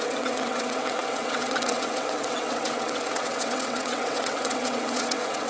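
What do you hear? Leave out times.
Pork pieces grilling for sisig on a perforated grill plate over a gas burner: a steady sizzle with many small pops of spitting fat.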